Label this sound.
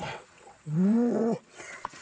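human grunt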